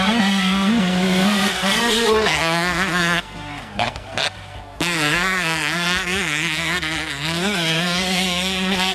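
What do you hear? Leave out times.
Hopped-up 2020 Yamaha YZ125 two-stroke motocross engine revving hard while ridden, its high, buzzing pitch wavering constantly with the throttle.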